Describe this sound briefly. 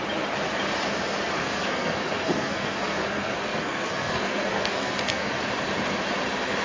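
Steady rolling noise of a freight train of tank cars passing, steel wheels running on the rails, with a few faint clicks.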